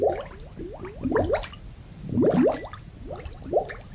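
Water dripping and bubbling: irregular short rising plinks, several a second, with a louder cluster a little past the middle.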